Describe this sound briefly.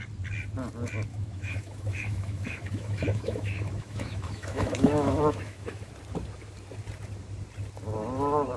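Canada geese calling throughout: a steady run of short honks, with a few longer, louder honks, over a steady low hum and a couple of low thumps.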